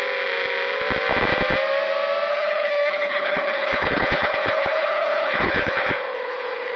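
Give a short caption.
ZMR250 racing quadcopter's motors and DAL 5045 three-blade propellers, heard from a camera on board: a steady whine whose pitch rises and falls with the throttle.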